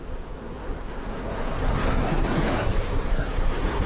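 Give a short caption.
Sea waves breaking on a beach.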